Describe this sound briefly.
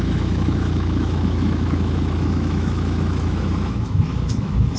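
Engine and road noise of a moving vehicle heard from inside it: a steady low drone.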